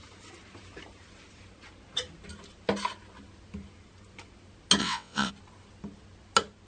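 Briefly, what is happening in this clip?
Metal spoon knocking and scraping against the rim and handle of a stainless steel pot while corn masa is scooped out.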